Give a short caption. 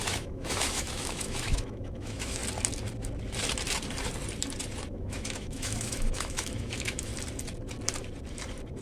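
Aluminium foil crinkling and crumpling as hands fold and press it into a packet around a whole fish, with irregular crackles throughout.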